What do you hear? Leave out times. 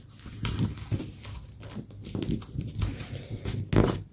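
Gold foil origami paper crinkling and crackling as it is creased and folded by hand, in short irregular bursts.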